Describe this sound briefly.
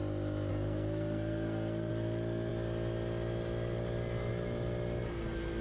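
Four-wheeler (ATV) engine running under throttle at a steady pitch.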